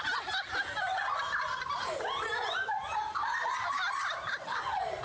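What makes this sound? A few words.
laughter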